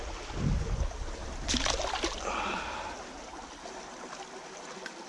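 Water running and trickling among rocks at a pool's edge, with a short burst of louder noise about one and a half seconds in.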